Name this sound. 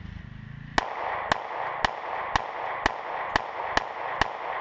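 pistol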